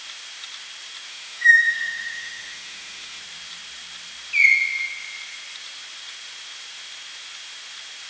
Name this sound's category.
Soundscapes > Nature